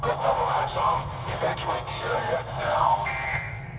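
Several automated emergency-broadcast voices talking over one another in a garbled overlap, thin and band-limited like a phone or radio recording, over steady low noise. A short steady high tone comes in near the end.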